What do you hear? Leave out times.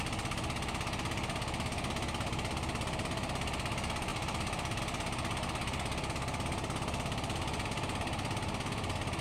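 Portable engine-driven rice thresher running steadily under load as rice stalks are fed into it, a loud, unbroken machine sound.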